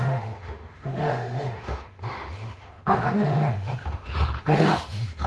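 Adult golden retriever growling in play while wrestling with a puppy: deep, lion-like growls in repeated bouts, the loudest about three and four and a half seconds in. The growls sound ferocious, but this is gentle play, not aggression.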